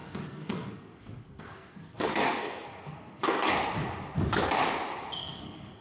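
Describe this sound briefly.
Squash rally.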